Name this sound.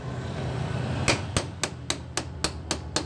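hammer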